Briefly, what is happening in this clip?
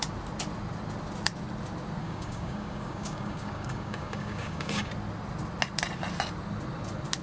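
Kitchen scissors snipping through a crisp-skinned whole roast chicken on a plate.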